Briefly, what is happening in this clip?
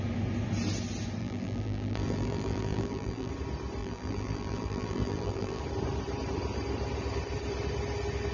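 Diesel-hauled train running, heard from on board: a steady rumble with the wheels clicking over the rails.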